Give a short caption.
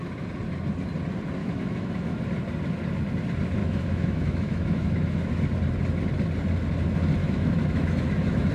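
Kubota DC105X rice combine harvester working in the crop: its diesel engine and threshing machinery run with a steady, heavy drone while the header cuts rice.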